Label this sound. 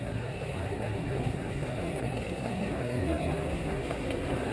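wind noise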